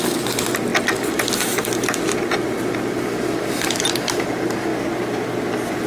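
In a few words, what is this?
hex key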